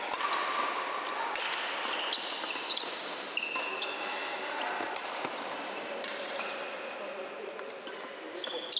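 Badminton rally: rackets striking a shuttlecock with sharp pops, and players' shoes squeaking briefly on the court many times.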